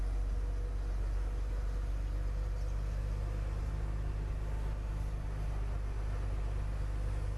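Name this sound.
truck engine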